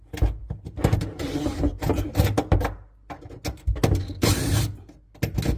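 DeWalt cordless driver running in short bursts as it backs out the screws holding a metal drawer slide, with clicks and knocks between the bursts.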